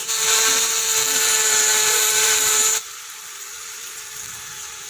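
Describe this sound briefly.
Flexible-shaft mini grinder with a cutting disc running and cutting the metal corners of oval speaker frames.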